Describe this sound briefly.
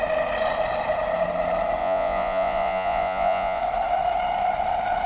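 Mitsubishi GTO-VVVF traction inverter of a Rinkai Line 70-000 series train, not yet renewed, as the train accelerates.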